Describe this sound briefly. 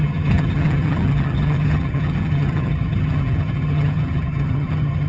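Riding noise from a Honda Forza 125 scooter: wind rumbling on the microphone over the engine and road noise.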